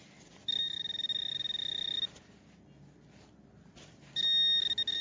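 Pro-Pointer metal-detecting pinpointer sounding a steady high-pitched alarm tone twice, each for about a second and a half, as its tip is held over a buried coin in the soil.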